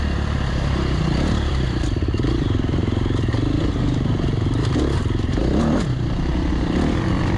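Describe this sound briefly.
Enduro dirt bike engine running hard on a trail ride, its pitch rising and falling again and again as the throttle opens and closes.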